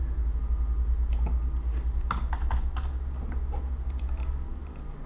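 Computer keyboard keys clicking in short scattered groups as a date is typed in, over a steady low hum.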